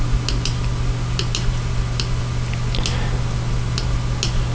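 Computer mouse clicking irregularly, about eight clicks, some in quick pairs, over a steady low hum.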